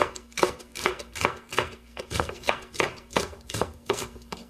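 Kitchen knife chopping a Korean leek (daepa) into thin slices on a wooden cutting board: steady, even chops about three a second, which stop shortly before the end.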